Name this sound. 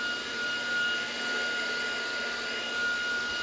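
hair dryer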